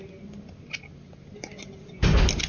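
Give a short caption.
Small clear acrylic plates and their plastic film being handled: scattered light clicks and taps.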